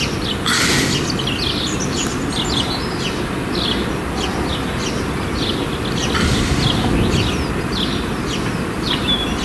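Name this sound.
birds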